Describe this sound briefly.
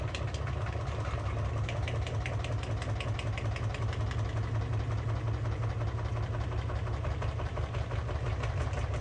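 Beko Aquatech front-loading washing machine spinning its drum at speed with the door open, tumbling a heavy hoodie: a loud, steady motor-and-drum rumble with a fast, even pulsing.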